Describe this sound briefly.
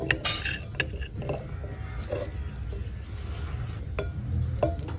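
Serving spoon clinking and scraping against a china plate as a stir-fry is heaped onto it.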